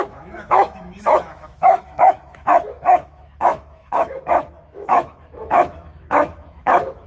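Dog barking repeatedly in a steady rhythm, about two short, loud barks a second.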